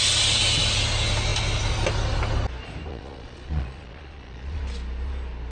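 Semi truck's diesel engine idling while its air brakes let out a long, loud hiss of air that cuts off abruptly about three seconds in. The engine then idles on more quietly, with a single thump near four seconds.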